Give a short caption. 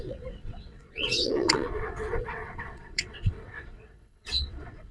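Pigeons cooing and small birds chirping.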